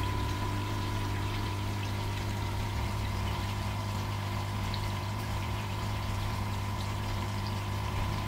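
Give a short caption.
Aquarium filter pump running with a steady hum and a continuous wash of moving water.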